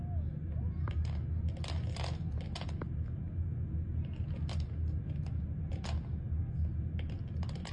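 Dry cat kibble in an automatic feeder's plastic bowl: scattered clicks, rattles and crunches as a cat eats from it, densest about one and a half to two and a half seconds in and again near the end, over a steady low hum.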